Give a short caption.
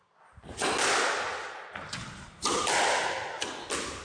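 Squash rally.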